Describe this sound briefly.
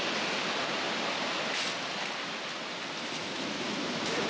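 Sea surf washing onto a rocky shore.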